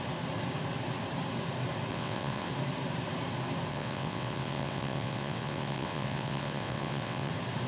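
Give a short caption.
Steady rushing kitchen noise while a pan of vegetables cooks on the stove.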